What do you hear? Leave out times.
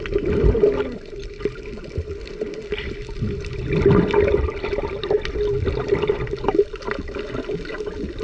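Water gurgling and sloshing, with irregular knocks and a steady hum underneath.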